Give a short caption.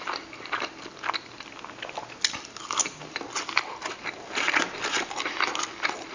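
Close-miked chewing and biting of fried chicken and fries, a steady run of small crunches and mouth clicks.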